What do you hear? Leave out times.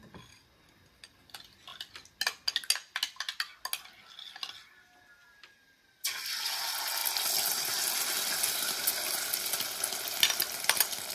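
A metal spatula and ladle clink and scrape against a steel wok several times.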